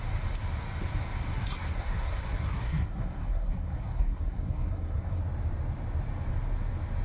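Steady low rumble of road and engine noise inside a moving car's cabin, with a few light clicks in the first three seconds.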